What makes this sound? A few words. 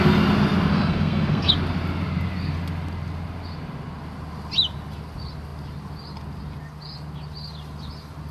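engine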